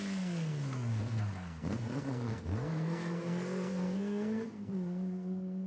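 Rally car engine passing close: its note falls steadily for about three seconds as the car slows, with a couple of quick throttle blips near the bottom. It then climbs back up and holds a steady high note as the car accelerates away.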